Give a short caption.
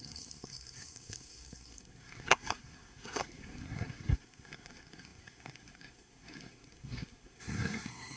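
A fly reel clicking and ratcheting as it is wound, with sharp knocks and handling noises, several of them loud, around the boat and rod.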